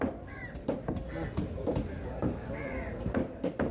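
Crows cawing three times over a run of sharp, irregular knocks from a heavy curved fish-cutting knife striking a wooden cutting board as an octopus is cut up. The knocks are the loudest sounds.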